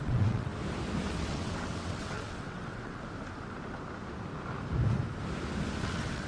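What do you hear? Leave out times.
Steady rushing noise of wind buffeting a microphone.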